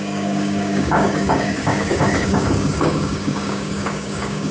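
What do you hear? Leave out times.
Front-loading washing machine mid-wash: the motor hums steadily as the drum turns.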